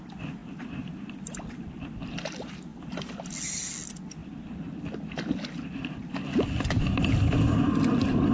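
Spinning reel and ultralight rod being worked, with faint mechanical ticking from the reel and a short hiss about three and a half seconds in. Near the end come louder rumbling handling noises and sharp clicks as the angler moves about.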